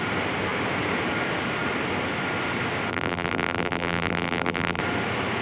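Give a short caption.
Steady, loud din of heavy industrial machinery running in a plant hall, with a faint constant high whine through it.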